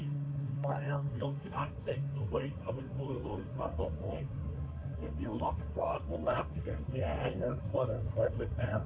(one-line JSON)
{"title": "MCAGCC Twenty Nine Palms - Yelling tour MCAGCC Twentynine Palms", "date": "2012-04-18 09:09:00", "description": "Yelling tour on the bus, bouncing across the Mojave sand", "latitude": "34.30", "longitude": "-116.15", "altitude": "607", "timezone": "America/Los_Angeles"}